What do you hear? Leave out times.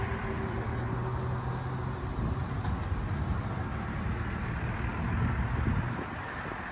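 Single-deck buses' engines running as they turn and pull away, amid street traffic.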